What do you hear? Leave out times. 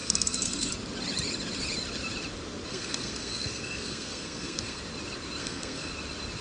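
Wind buffeting the microphone over the steady rush of a swollen river.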